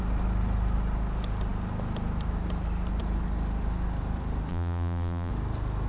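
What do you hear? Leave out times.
Steady low rumble with scattered faint clicks throughout.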